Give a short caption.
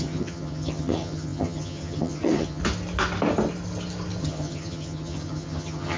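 Elderly long-haired dachshund eating soft homemade food from a bowl.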